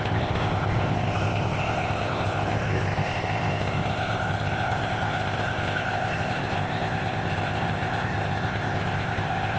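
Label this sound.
power tiller engine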